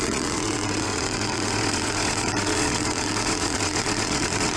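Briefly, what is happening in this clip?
1937 Sears Waterwitch 2.5 hp two-stroke outboard motor running steadily under way, driving the boat, with water churning in its wake.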